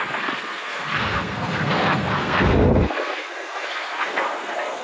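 Jet aircraft flying past, a steady rushing engine noise that builds over the first few seconds. Wind buffets the microphone with a heavy low rumble around three seconds in that cuts off suddenly.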